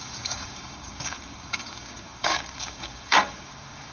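Light handling noise from a hand-held phone and tools: scattered small clicks and a brief rustle, with one sharp click a little past three seconds in, the loudest sound.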